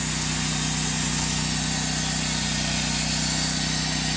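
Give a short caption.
Norwood portable band sawmill's engine running.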